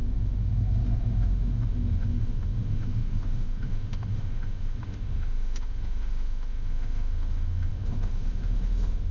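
Car cabin noise while driving: a steady low rumble of engine and tyres. A faint, regular ticking, about two a second, runs through most of it.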